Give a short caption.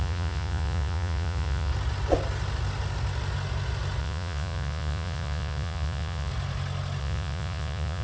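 Tractor engine running steadily with a low chugging.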